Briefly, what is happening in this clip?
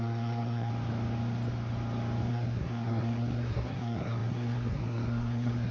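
Motorboat engine speeding up.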